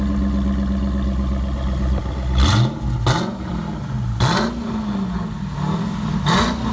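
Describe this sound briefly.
2018 Jeep Grand Cherokee's engine through a Kinney's Tunnel Ram performance exhaust, idling steadily.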